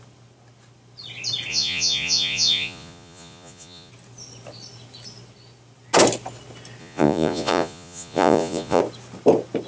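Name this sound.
lawn mower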